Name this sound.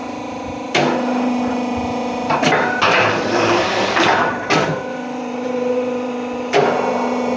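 brick machine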